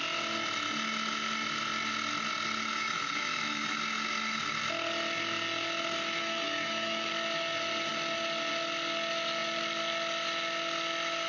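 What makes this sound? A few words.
milling machine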